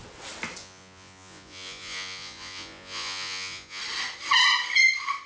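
Bow drill in use: the wooden spindle grinds in the hearth board with each back-and-forth stroke of the bow. About four seconds in, the grinding turns into loud squeaking that starts and stops with each stroke.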